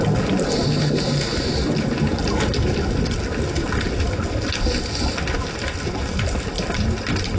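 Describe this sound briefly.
Scuba regulator breathing heard underwater.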